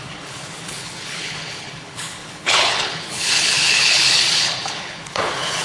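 A weightlifter's forceful breathing under a heavily loaded barbell: a sharp blast of breath about two and a half seconds in, a long hissing exhale, and another hard breath near the end.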